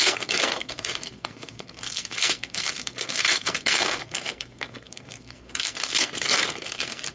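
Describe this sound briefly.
Trading-card pack wrappers being torn open and crinkled, in irregular bursts with short pauses between them.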